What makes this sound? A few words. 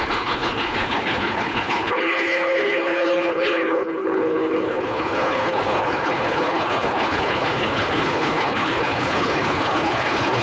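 steam locomotive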